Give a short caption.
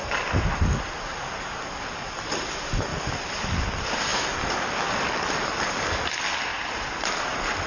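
Ice skate blades scraping and carving on rink ice under a skating player, with short low rumbles of wind on the microphone and scattered sharp clacks of hockey sticks and puck.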